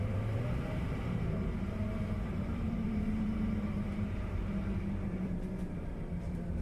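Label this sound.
bus engine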